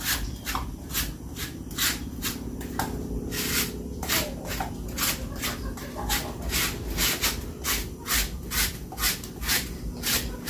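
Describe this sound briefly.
Banana plant stem being shredded by hand with a shredding knife.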